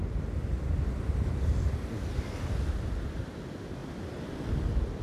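Sea surf breaking and washing up the beach, with wind buffeting the microphone in a heavy low rumble that eases briefly about three and a half seconds in.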